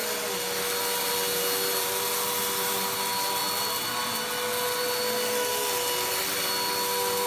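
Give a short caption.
Bissell upright vacuum cleaner running on carpet, a steady motor whine.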